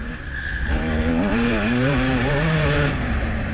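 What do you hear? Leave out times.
Motocross bike engine heard on board, revving hard with the pitch repeatedly climbing and dropping as the throttle opens and closes, easing off briefly a couple of times. A steady low rumble of wind on the microphone runs underneath.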